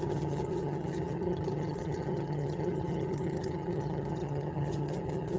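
Garden hose running water into a partly filled metal crawfish boiler pot, a steady rush and splash of water churning in the pot.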